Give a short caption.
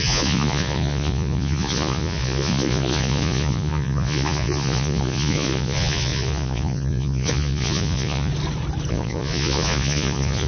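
Harbour water lapping against the breakwater rocks over a steady low engine hum, with a hiss that swells a couple of times.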